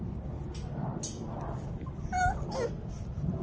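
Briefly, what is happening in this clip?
Dog whimpering.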